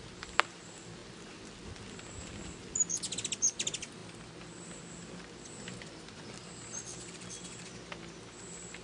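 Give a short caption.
Hummingbirds chattering in short clusters of high, sharp chips, several times, over a low steady hum.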